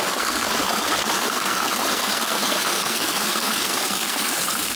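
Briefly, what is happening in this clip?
Waterfall rushing.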